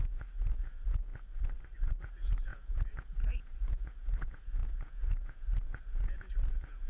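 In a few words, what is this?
footsteps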